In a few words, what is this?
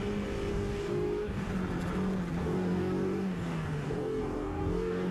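car engine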